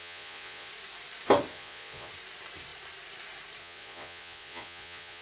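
Stir-fry of prawns and vegetables sizzling steadily in a frying pan, with one loud knock about one and a half seconds in and a few light ticks of the spatula against the pan near the end.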